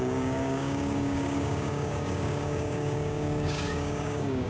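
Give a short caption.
Side-by-side UTV engine running under changing throttle, its pitch gliding up and down as the revs rise and fall.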